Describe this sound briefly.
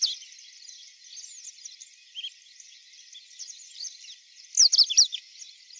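A chorus of small birds chirping and twittering, high-pitched.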